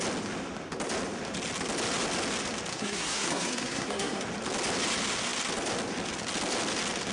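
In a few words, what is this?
firework cake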